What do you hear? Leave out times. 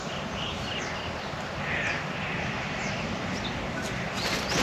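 Birds at a birdbath.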